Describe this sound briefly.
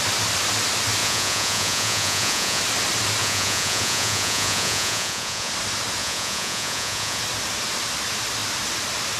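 Momoo Falls, a waterfall with a 23-metre drop, giving a steady, dense rush of falling water. The level steps slightly up or down a few times.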